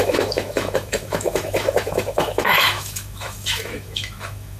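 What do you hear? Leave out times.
Lid of a small jar being twisted open by hand: a run of small rapid clicks and scrapes.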